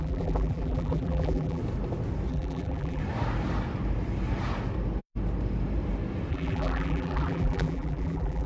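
Steady low road rumble inside a moving car's cabin, tyres and engine at cruising speed. The sound drops out completely for a split second about five seconds in.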